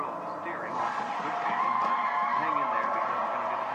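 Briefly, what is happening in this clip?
Indistinct background voices and radio chatter mixed with test-vehicle driving sounds.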